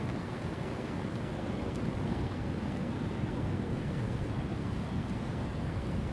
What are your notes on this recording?
On the coast, Waves and tides, Zoom H2n MS +XY